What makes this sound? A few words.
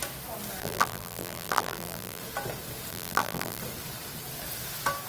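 stir-frying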